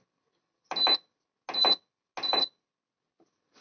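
Redmond RMC-M38 multicooker's control panel beeping three times in quick succession, once for each press of its minus button as the cooking time is stepped down.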